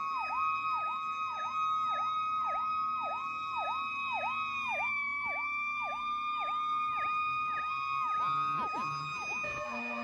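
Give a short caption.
Fire truck sirens sounding together.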